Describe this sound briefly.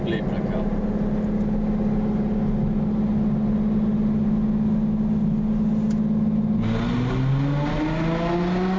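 Ferrari F12's 6.3-litre naturally aspirated F140 V12, breathing through an aftermarket exhaust, running on a chassis dynamometer.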